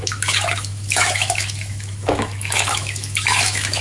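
Water in a plastic basin splashing in irregular bursts as it is scooped over a guinea pig to rinse off shampoo.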